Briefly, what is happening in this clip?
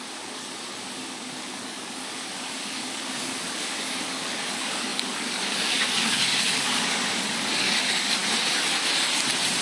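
Thunderstorm rain and wind rushing through the trees.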